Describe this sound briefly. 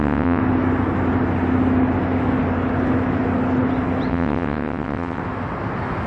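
Harbour background noise.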